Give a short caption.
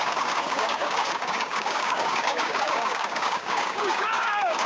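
Dense, unbroken clatter of many Camargue horses' hooves on an asphalt road as a tightly packed group of riders moves along, with shouting voices of people running beside them.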